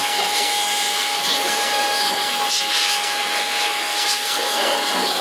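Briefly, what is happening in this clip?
Handheld electric air blower (air duster) running steadily, blowing dust out of a 3D printer's enclosure: a rush of air over a thin motor whine.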